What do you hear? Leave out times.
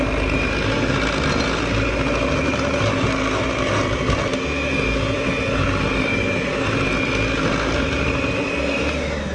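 Electric hand mixer running steadily at one speed, its beaters mixing thick cake batter in a glass bowl.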